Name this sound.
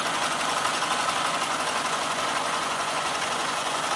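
tractor engine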